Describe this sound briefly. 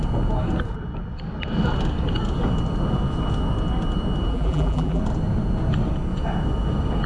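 R42 subway train running at speed on elevated track, heard from inside the front car: a loud, steady rumble of wheels on rail with scattered clicks.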